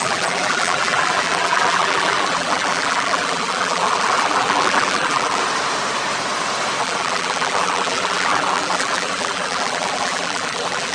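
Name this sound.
tractor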